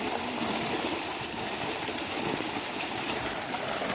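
Steady splashing and churning of water from fish thrashing in a seine net drawn in close, with scattered sharper splashes.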